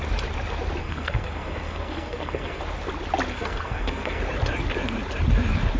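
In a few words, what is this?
wind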